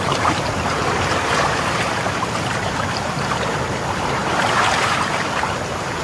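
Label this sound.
water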